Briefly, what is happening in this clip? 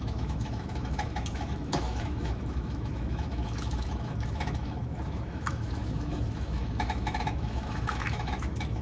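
Pot of chicken and dumplings simmering on low heat: soft bubbling and scattered pops over a steady low hum.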